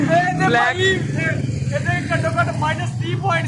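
Men's voices talking over the steady low hum of a car engine idling.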